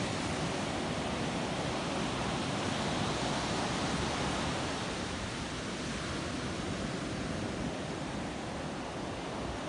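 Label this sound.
ocean waves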